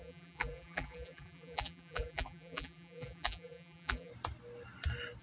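Keyboard keys being typed: irregular sharp clicks, two or three a second, with a faint short tone pulsing about three times a second and a low hum behind them.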